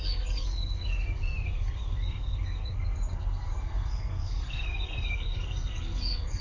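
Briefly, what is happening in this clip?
Songbirds singing in the surrounding trees.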